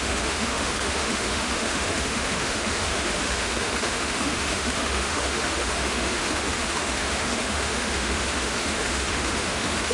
Newry and Mourne, UK - Kilbroney Stream 1
Recorded with a pair of DPA 4060s and a Marantz PMD 661
20 February 2016, ~14:00